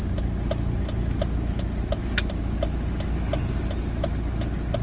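Turn-signal indicator ticking evenly, about two and a half ticks a second, over the steady low running of the vehicle's engine as it turns.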